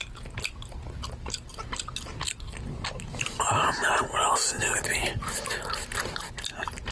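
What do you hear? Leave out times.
Gum being chewed close to the microphone: a steady run of small wet clicks and smacks.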